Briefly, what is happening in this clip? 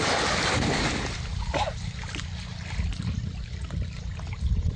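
Muddy water splashing and sloshing around men wading waist-deep and groping underwater for fish by hand.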